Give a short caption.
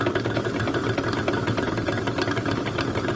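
Sony TC-250 reel-to-reel tape deck running, its single motor and reels winding through the test tape's long leader. It is faint: a steady low hum with a fast, fine ticking.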